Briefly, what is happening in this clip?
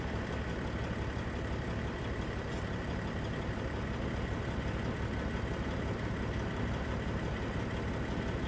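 Tipper truck's diesel engine idling steadily.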